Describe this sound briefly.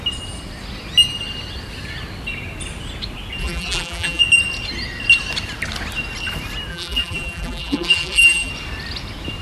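Birds chirping and calling in short, irregular notes, some sliding in pitch, over a faint steady background hum of outdoor ambience.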